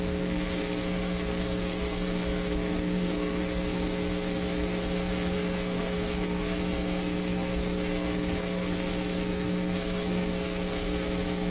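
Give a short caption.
Steady electrical mains hum: a buzz of several fixed tones stacked together, holding unchanged with no other sound over it.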